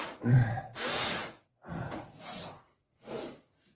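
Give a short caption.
Power drill boring into the wall in a run of bursts.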